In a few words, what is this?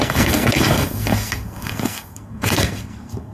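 cardboard box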